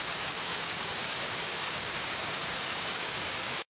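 Waterfall, a steady hiss of rushing water close to the microphone, cut off suddenly near the end.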